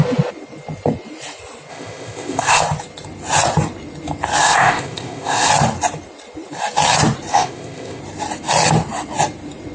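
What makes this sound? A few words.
knife cutting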